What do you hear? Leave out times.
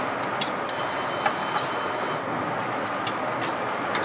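Engine assembly line ambience: steady factory background noise with irregular sharp clicks and light taps as cylinder-head parts and a hand tool are handled at the workstation.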